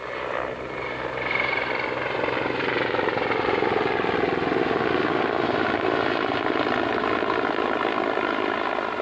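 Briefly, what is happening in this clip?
Mi-24P attack helicopter flying in close, with the rotor and its twin turboshaft engines running.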